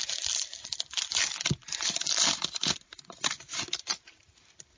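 Foil wrapper of a trading-card pack being torn open and crinkled by hand: a run of irregular rips and rustles, the loudest about one and a half and two and a half seconds in, dying away after about four seconds.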